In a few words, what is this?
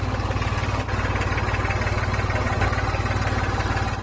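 tractor engine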